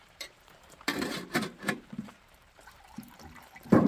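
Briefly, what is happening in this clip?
Water splashing and sloshing in a square metal tin at an outdoor tap as vegetables are washed by hand, in about five short bursts with a faint clink of metal.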